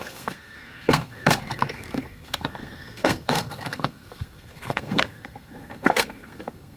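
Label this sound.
pool robot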